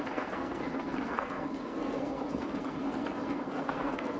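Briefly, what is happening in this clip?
Mountain bike tyres rolling on a gravel trail: a steady hum from the tyres on the crushed stone, with scattered small crunches and ticks from gravel and bike rattle.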